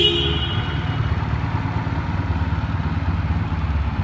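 Honda CM125 Custom's electric horn gives a short beep at the very start. The bike's air-cooled parallel-twin engine idles steadily underneath.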